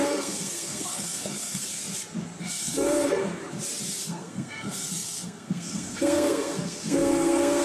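Chehalis-Centralia steam locomotive No. 15 sounding its steam whistle in four blasts, the last held longest, close by from the train. Steam hisses throughout, with rhythmic exhaust chuffs between the blasts.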